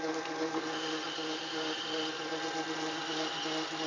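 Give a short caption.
Milling machine (a Taiwanese Bridgeport clone) running with a twist drill boring through a flat steel strap: a steady motor hum with cutting noise as the chips come off.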